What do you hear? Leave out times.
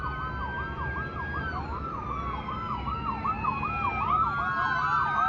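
Several emergency vehicle sirens sounding at once.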